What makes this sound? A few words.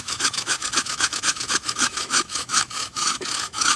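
bow saw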